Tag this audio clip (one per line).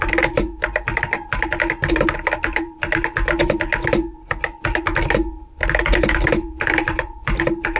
mechanical
type
keystroke